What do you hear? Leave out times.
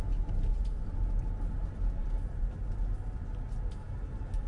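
Car driving along a paved street, heard from inside the cabin: a steady low road and engine rumble.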